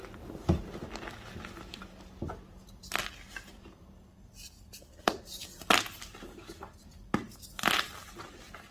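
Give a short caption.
Blocks of gym chalk crushed and crumbled in bare hands: irregular sharp crunches as pieces snap apart, with soft powdery crumbling between them.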